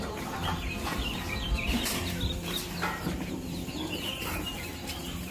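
Chickens clucking in short calls over a steady low hum.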